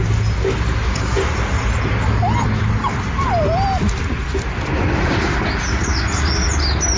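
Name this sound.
puppy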